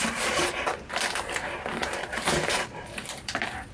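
Rustling and crinkling of plastic packaging and cardboard as an opened box's contents are handled, irregular, with a few louder crinkles.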